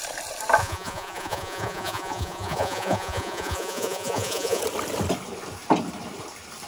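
Water sloshing and splashing, with two sharp knocks: one about a second in and one near the end.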